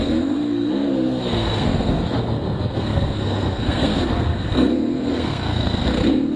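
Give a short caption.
KTM 350 XC-F dirt bike's single-cylinder four-stroke engine running under way on a dirt trail, its revs rising and falling with the throttle.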